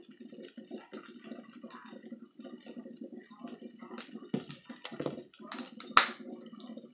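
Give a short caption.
Omelette frying in a nonstick pan: a soft sizzle with scattered sharp pops, over a steady low hum.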